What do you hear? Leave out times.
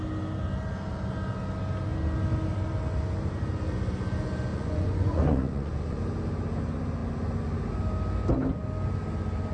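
Komatsu PC600LC-8 crawler excavator's diesel engine running steadily under hydraulic load, with a steady hydraulic pump whine over the engine hum as the upper structure slews and the boom and bucket move. About five sharp clanks come at intervals through it.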